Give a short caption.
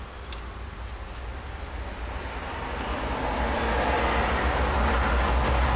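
Light metallic clicks and taps of a hand tool and steel bolts while the two long through-bolts are undone on a Bosch starter motor.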